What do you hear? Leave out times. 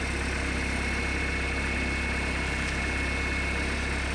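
Homemade tractor's engine running steadily while it powers a hydraulic log splitter.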